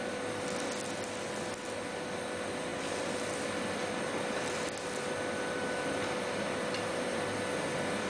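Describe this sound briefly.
160 kW medium-frequency induction forging furnace running under load while heating a steel bar: a steady hum and hiss with a few steady tones, growing slightly louder.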